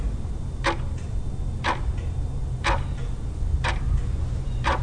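Quartz movement of a Pintoo puzzle ball clock ticking, one sharp tick about every second, over a low steady hum.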